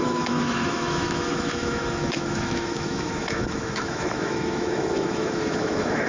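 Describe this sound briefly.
A distant engine passing by, its hum slowly falling in pitch and fading away, with a few sharp knocks on top.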